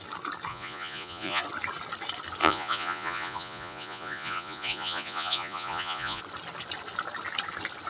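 Thick tomato stew of minced meat, green beans and potato simmering in a pan, with soft wet bubbling and popping as its juice cooks down, and now and then the click of a metal spoon against the pan as it is stirred, one louder about two and a half seconds in.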